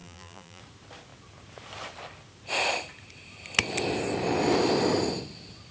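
A matchstick struck on its box with a short scrape, a sharp click, then a camping stove's burner catching with a whoosh of flame that lasts about a second and a half before settling.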